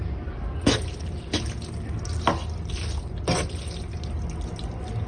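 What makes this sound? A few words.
kitchen utensil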